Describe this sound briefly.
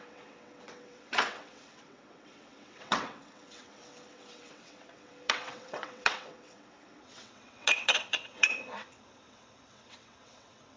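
Kitchenware being handled: sharp clinks and knocks of dishes and a white enamel kettle being set down on an induction hob, scattered through the stretch over a steady low hum.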